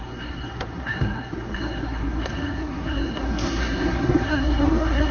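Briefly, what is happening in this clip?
Diesel-hauled freight train approaching: a low locomotive rumble grows steadily louder as it nears.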